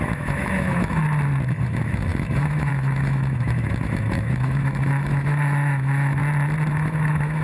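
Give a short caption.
Off-road rally buggy's engine heard on board, running hard along a dirt stage.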